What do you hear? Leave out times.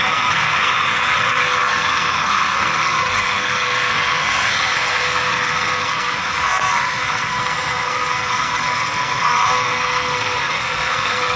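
Diesel locomotive engine sound from an ESU LokSound 5 sound decoder, played through the small speakers of an HO scale GE ES44AC model as it runs along the track. The sound is steady.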